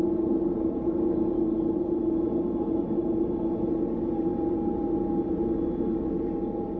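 Steady machine hum with a strong low held tone and a weaker higher one, unchanging throughout.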